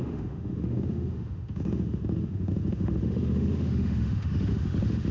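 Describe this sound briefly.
Custom Harley-Davidson V-Rod's liquid-cooled V-twin running loud, revved up and down several times, with a number of sharp cracks between the revs.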